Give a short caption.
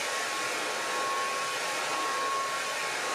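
Handheld hair dryer blowing hair dry, running steadily: an even rush of air with a steady whine on top.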